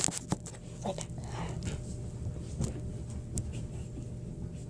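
A phone being set down in a small closet: a few handling clicks and knocks at the start, then faint scattered rustles and ticks over a low steady hum.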